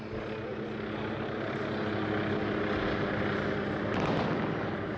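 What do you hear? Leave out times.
Fireworks going off.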